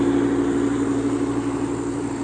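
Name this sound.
mini excavator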